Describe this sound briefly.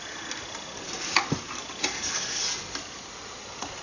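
Handling noise from an opened cassette deck being turned over in the hands: scattered clicks and knocks of its wood-and-metal cabinet and chassis.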